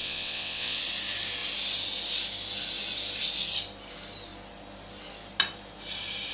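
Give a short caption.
Global stainless-steel chef's knife ground back and forth on a whetstone.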